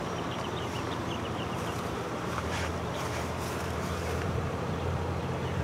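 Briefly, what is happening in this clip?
Distant diesel locomotive running as it approaches, heard as a low steady drone, with insects buzzing and a few faint chirps over it.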